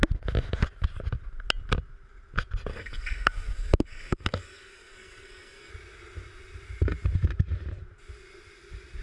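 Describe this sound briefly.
A self-service car wash's pressure-washer pump running with a steady hum under a low rumble.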